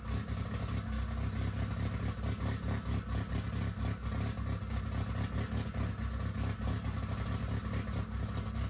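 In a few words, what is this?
car engine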